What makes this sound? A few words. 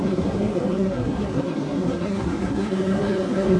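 outboard motor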